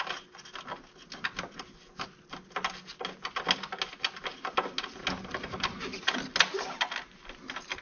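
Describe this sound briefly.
Small clicks, taps and rustles of gloved hands fitting a plastic trim bracket and driving in its screw on a motorcycle front fork.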